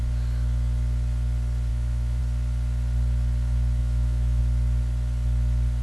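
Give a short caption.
Steady low electrical hum with a faint hiss underneath; it does not change, and nothing else is heard.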